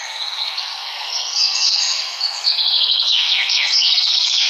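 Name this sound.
bird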